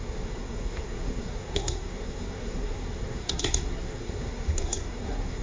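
Computer mouse clicks: a few short clicks, some in quick pairs or small clusters, about once a second or two, over a steady low electrical hum.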